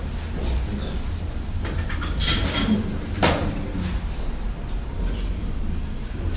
osnabrück, hotel westermann, fruestuecksraum
project: social ambiences/ listen to the people - in & outdoor nearfield recordings